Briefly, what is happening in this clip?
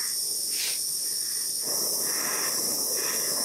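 Electric hot-air gun running: a steady rushing blow with a high whine, heating rosin and solder on a stamped brass buckle for soldering.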